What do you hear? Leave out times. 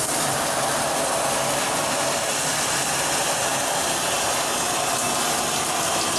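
Shower turned on at a single-handle valve.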